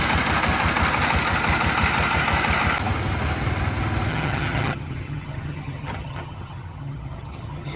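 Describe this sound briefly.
Single-cylinder diesel engine of a công nông three-wheeled truck (a 24 hp 'máy nổ') running with a fast, even beat.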